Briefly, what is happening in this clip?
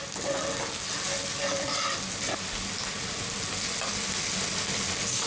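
Vegetables and spices frying in oil in a frying pan, sizzling steadily, while a metal slotted spatula stirs and scrapes against the pan with short knocks.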